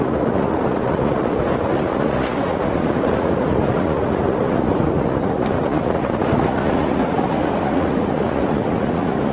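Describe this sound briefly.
Steady rush of wind buffeting the microphone on a hang glider in flight.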